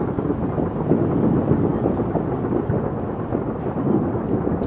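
Distant fireworks barrage: many overlapping bangs blending into a continuous low rumble, with one sharper crack near the end.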